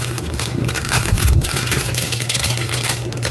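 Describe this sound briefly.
Clear plastic packets of lace trim crinkling as they are picked up and handled: a continuous, irregular run of small crackles.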